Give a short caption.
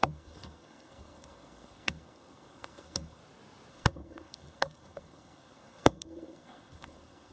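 Condor Pack Golok, a compact machete-style chopper, chopping into a log.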